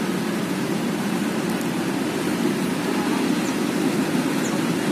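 Steady low rumble of distant city traffic, even and unbroken.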